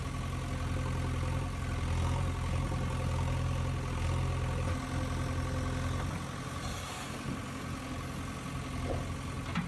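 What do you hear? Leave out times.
Heavy diesel engine running steadily at a low idle-like pace, swelling slightly now and then, laid over a toy backhoe loader pulling a toy truck from a mud pit.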